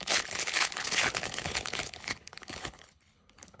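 Foil trading-card pack wrapper being torn open and crinkled by hand, a busy crackling for about two and a half seconds that then stops.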